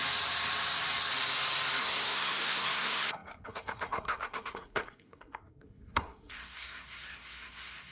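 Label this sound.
sander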